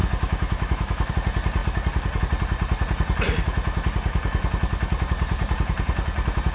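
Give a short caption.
A small engine idling steadily.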